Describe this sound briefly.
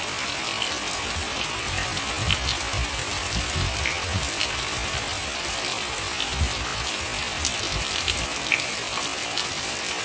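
Steady rain falling on a wet farmyard, an even hiss with scattered ticks of drops.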